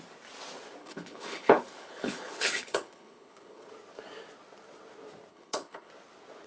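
Small metal clicks and clinks from a vintage bench lathe's tailstock as its quill is wound in and out with the small crank handle. There is a cluster of sharp clinks about one and a half to two and a half seconds in and one more sharp click about five and a half seconds in.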